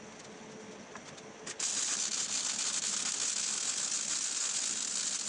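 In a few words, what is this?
welder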